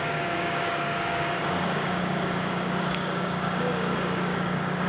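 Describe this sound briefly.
Heavy Axelson 39 x 108 engine lathe running, its 25 hp main drive and headstock gearing giving a steady mechanical hum with a few steady tones.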